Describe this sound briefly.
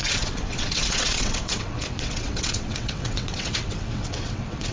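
Trading-card pack wrappers crinkling and cards rustling and clicking as Topps baseball card packs are opened and handled.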